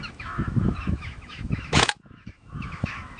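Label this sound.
airsoft gun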